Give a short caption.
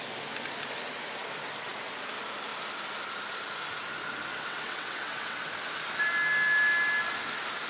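HO-scale model train running along its track, heard from on board: a steady rolling rattle with a few sharp clicks.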